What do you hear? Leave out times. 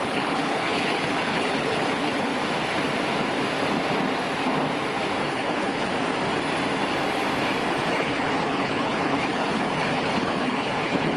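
Steady running noise inside a moving 81-760/761 'Oka' metro car: wheels on the rails and air rushing past in the tunnel, with a faint high whine that wavers slightly in pitch.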